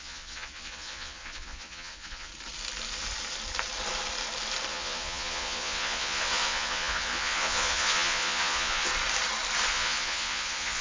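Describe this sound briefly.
Saag (leafy greens) sizzling as they fry in a metal kadai, stirred and scraped with a metal spatula.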